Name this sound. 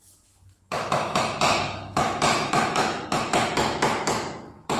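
hammer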